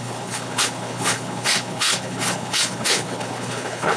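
Copic marker airbrush giving about eight short hissing puffs of spray, each a fraction of a second, at uneven intervals, as it colours a foam fly head.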